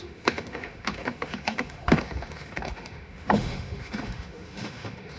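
Footsteps on a wooden-slat boardwalk and a metal mesh walkway, a string of irregular knocks with two louder thuds in the middle.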